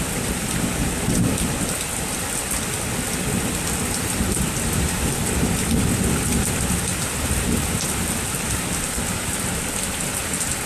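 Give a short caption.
Steady rain falling, with many small raindrop ticks.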